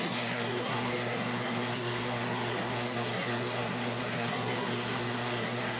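Steady mechanical hum: several low droning tones held level under an even hiss, unchanging throughout.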